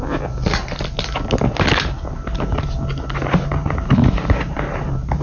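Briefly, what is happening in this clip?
Cardboard box and its paper inner flaps handled and pulled open by hand.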